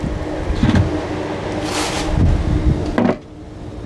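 Handling and movement noise: scattered low knocks and scuffs, a short hiss about two seconds in and a sharp click just after three seconds, over a faint steady hum.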